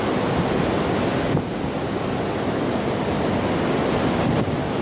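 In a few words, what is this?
wind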